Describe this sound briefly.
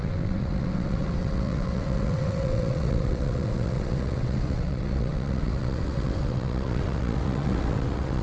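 Kawasaki Z650's parallel-twin engine running at a steady cruise under a heavy rush of wind and road noise.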